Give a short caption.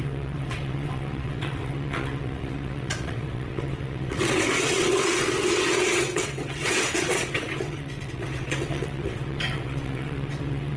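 Hand work fitting the liner under a raised pickup hood.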